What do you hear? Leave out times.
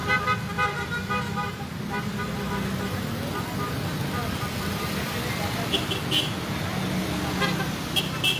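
Car horns in a motorcade honking again and again, short toots and longer blasts from several vehicles, over a steady rumble of engines and road noise.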